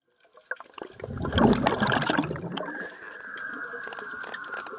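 A rush of water that rises quickly, is loudest about one and a half seconds in, and then settles into a steadier, fainter hiss with small scattered clicks.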